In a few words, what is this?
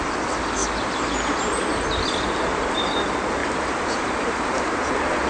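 outdoor ambience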